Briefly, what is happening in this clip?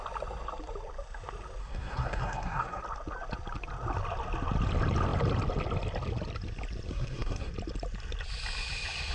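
Muffled underwater water noise and gurgling.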